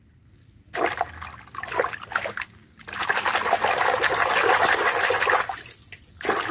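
A hand sloshing and splashing in a basin of soapy, muddy water. Short bursts of splashing start about half a second in, a longer stretch of steady sloshing fills the middle, and one last short splash comes near the end.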